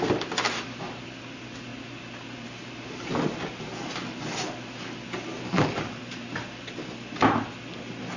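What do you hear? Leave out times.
Tractor cab upholstery panels being handled: lifted out of a cardboard box and set down on a table. Scattered soft thumps and rustles.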